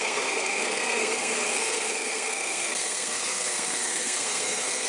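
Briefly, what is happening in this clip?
A few light clicks.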